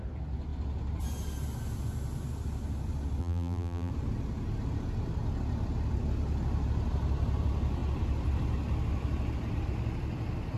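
Steady low rumble of an idling bus engine, with a broad hiss that starts sharply about a second in and carries on evenly.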